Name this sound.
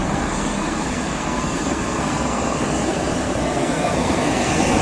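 helicopter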